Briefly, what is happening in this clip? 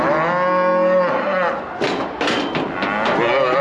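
Beef calves bawling in long, drawn-out calls, three in a row.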